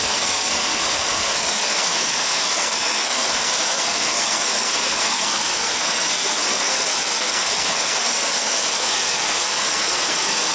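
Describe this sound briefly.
A small mountain trout stream running over rocks and a little cascade: a steady, even rush of water, mostly a high hiss with little low rumble.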